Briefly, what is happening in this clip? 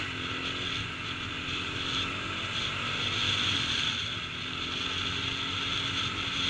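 KTM 450 single-cylinder four-stroke dirt bike engine, heard from a helmet-mounted camera, revving up and down again and again as the bike is ridden over sand.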